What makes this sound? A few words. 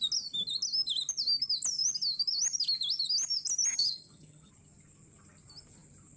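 leaf warbler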